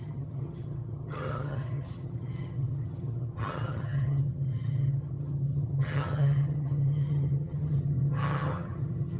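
A person breathing out hard in short, forceful exhales, one about every two and a half seconds, four in all, each timed with the lift of a V-up sit-up. A steady low hum runs underneath and grows louder through the middle.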